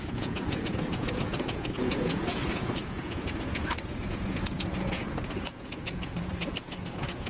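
Wet hand-eating sounds sped up to double speed: fingers squelching through rice and mutton boti curry and loud, smacking chewing, with a rapid run of sharp mouth clicks over a low rumble.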